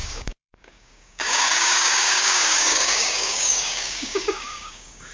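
A handheld power tool runs for about two and a half seconds while cutting into a car's hood, then winds down with a falling whine.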